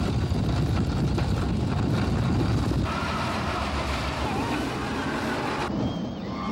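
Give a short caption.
Roller coaster train rumbling along its track at speed, with wind rushing over the microphone.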